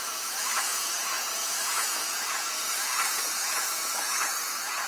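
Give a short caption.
Paint spray gun hissing steadily as it sprays paint onto a door.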